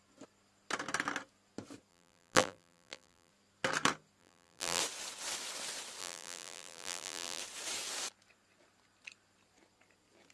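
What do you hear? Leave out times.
Plastic packaging crinkling and tearing in short bursts, with sharp clicks and taps in between, as small purchases are unwrapped and handled.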